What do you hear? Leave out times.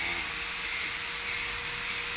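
Compressed air hissing in pulses through a pneumatic cylinder's speed-control (flow-control) fittings.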